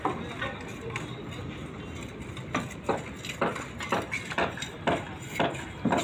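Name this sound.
metal clinking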